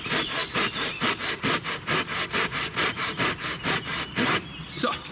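Silky Gomboy folding pruning saw cutting through a standing hornbeam trunk, a very hard wood, in rapid even strokes of about four a second. The sawing stops a little before the end.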